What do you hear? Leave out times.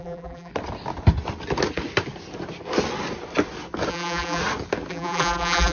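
A cardboard box being handled and a clear plastic clamshell tray slid out of it.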